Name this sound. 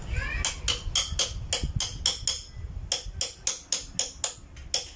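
hand tool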